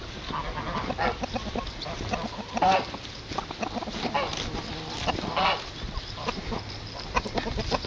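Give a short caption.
Chickens clucking.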